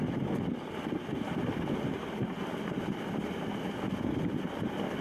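Wind buffeting the camera's microphone on an exposed mountain ridge: a loud, gusty, uneven rumble.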